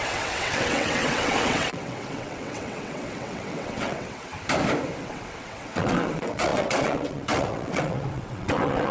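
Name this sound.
sawmill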